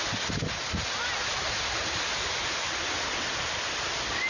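Snoqualmie Falls, a large waterfall, rushing with a steady, even noise of falling water. About half a second to a second in, a few low thumps hit the microphone.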